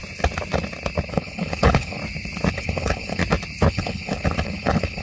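Small fire of kindling lit with shredded magnesium, crackling with irregular sharp pops over a faint steady hiss.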